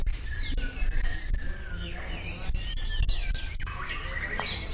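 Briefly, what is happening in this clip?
Several caged contest songbirds singing at once, a busy jumble of overlapping whistled chirps and trills, over a steady low background rumble.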